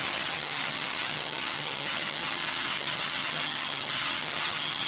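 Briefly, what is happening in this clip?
Heavy rain pouring down onto flooded ground, a steady, dense rush of water with no let-up, with faint voices in the background.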